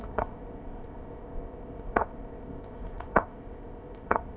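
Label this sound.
mouse clicks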